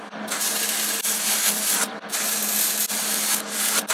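Welding arc crackling as an engine-mount bracket is tack-welded onto a scooter frame. It comes in two runs with a short break about two seconds in, over a steady low hum.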